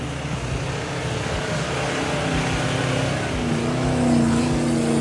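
Toyota Hilux 2.4 diesel engine working hard to climb soft sand, its revs rising about halfway through and then holding steady.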